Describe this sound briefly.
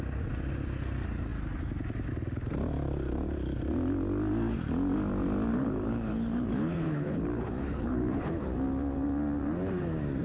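A small engine running continuously at high speed, its pitch rising and falling again and again as the throttle changes.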